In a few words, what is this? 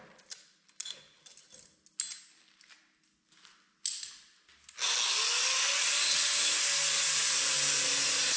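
angle grinder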